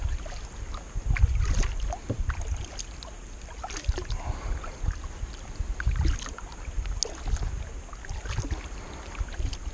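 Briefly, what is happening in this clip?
Kayak being paddled on a river.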